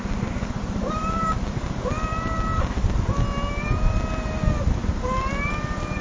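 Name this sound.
cat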